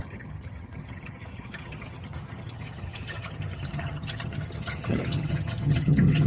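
A garden hose pours a stream of water into a plastic supply tank, splashing into the water below. A louder, low rumble builds about five seconds in.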